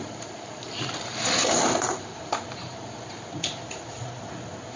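Lumps of jaggery tipped into an empty stainless-steel kadai: a loud clatter of hard pieces on steel about one and a half seconds in, then two single sharp knocks as stray lumps land.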